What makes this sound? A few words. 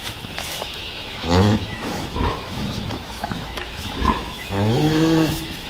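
cow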